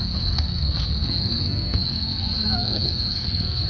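Crickets trilling in one continuous high-pitched drone, over a steady low rumble of camera handling.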